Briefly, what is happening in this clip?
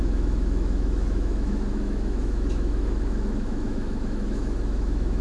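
Car engine idling steadily, a low hum heard from inside the cabin while the car stands still.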